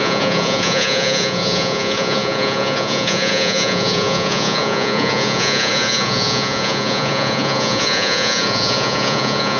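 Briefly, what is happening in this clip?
ADAST Romayor 314 sheet-fed offset press running at production speed, its feeder, grippers and rollers making a steady mechanical run with a regular repeating clatter as sheets pass through.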